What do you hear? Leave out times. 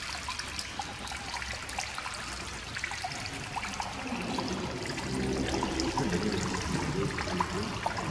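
Water trickling steadily.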